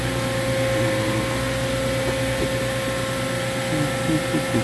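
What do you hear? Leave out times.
Steady electrical and mechanical hum of a powered-up Toyoda FA1050 horizontal machining center, a few steady tones held over a whir.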